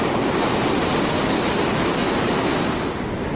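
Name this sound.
surf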